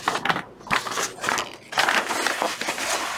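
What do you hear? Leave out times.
Large paper plan sheets rustling and crackling as they are handled, unfolded and smoothed flat by hand.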